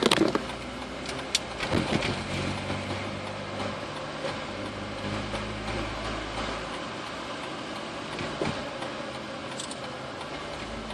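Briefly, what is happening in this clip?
Vehicle engine and road noise heard from inside the cabin while driving at steady speed, with a low engine hum.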